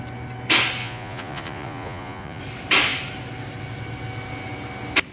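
Three sharp metallic knocks about two seconds apart, the last a brief click, as a hand tool works a bolt on the alternator's mounting bracket, over a steady low hum.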